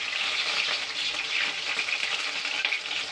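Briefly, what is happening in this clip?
Rice-flour-battered water lily (shapla) fritters deep-frying in hot oil in a karai, a steady crackling sizzle.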